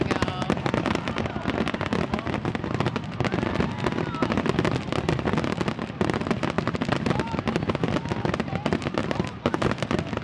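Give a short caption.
Fireworks finale barrage.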